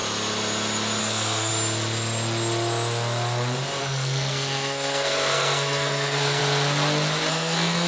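Turbocharged Cummins diesel pickup engine making a full-throttle pull on a chassis dyno, its pitch climbing in steps as the revs sweep up. A high turbo whistle rises in pitch and then holds over the engine.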